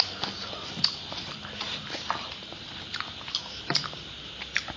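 Irregular small clicks and smacks picked up close on a clip-on microphone, from eating and from handling a plastic water bottle, with sips from the bottle near the end.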